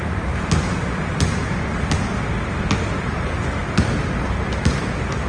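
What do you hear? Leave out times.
A basketball bouncing on a hard court as a child dribbles it: about seven irregularly spaced bounces, the last two the loudest, over a steady background hiss.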